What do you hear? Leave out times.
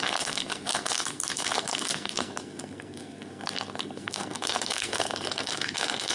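Thin clear plastic toy bag crinkling and crackling as fingers work it open. The crackling is irregular, with a couple of brief lulls.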